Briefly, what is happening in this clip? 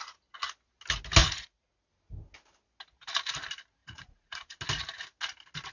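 Plastic LEGO Technic parts clicking and knocking as they are handled.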